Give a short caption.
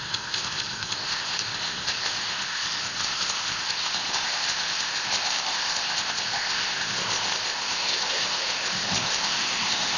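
N scale model train, an Atlas ALP-45DP locomotive pulling multilevel coaches, running on its track: a steady hiss-like rolling noise of small wheels on rail with many fine clicks.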